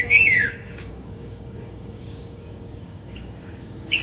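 Birds chirping: a short burst of quick chirps that fall in pitch in the first second, and another burst near the end, over faint outdoor background.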